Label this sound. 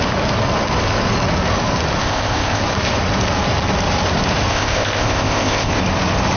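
car engine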